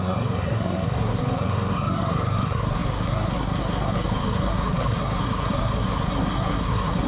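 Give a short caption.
Predator 5000 inverter generator started with its electric starter.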